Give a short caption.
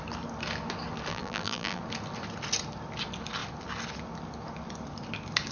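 Close-up chewing of tortilla-chip nachos.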